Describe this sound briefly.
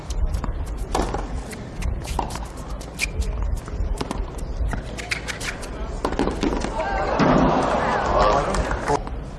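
Tennis balls struck by rackets and bouncing on a hard court during rallies, heard as sharp, irregular pocks.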